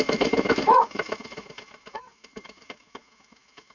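Domestic sewing machine free-motion stitching: rapid needle strokes stop about a second in. A few faint clicks follow as the machine and hoop are handled.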